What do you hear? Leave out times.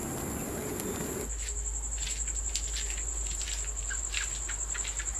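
Insects trilling in a steady high pitch.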